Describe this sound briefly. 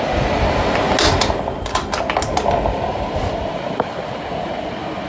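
A Dyson AM06 bladeless desk fan and a Status tower fan running together on low speed with oscillation, a steady airflow hum.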